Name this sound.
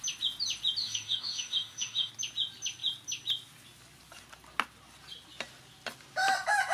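rooster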